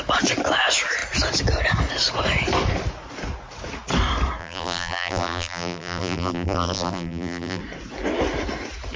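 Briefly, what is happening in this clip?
People whispering to each other while walking.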